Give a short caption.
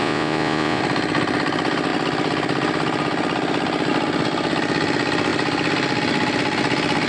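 A fishing boat's engine running steadily at an even speed, with no change in pace.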